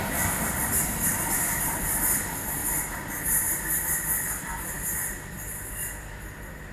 interior train subway underground metro leaves covered station and departs overground
leaving, departing, travel, station, departs, tunnel, underground, light-rail, field-recording, train, subway, travelling, interior, leaves, metro